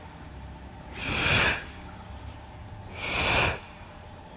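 A man's forceful breaths out through the mouth, twice, each about half a second long and two seconds apart. He exhales on each curl-up of an abdominal crunch.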